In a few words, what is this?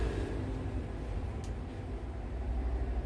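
traffic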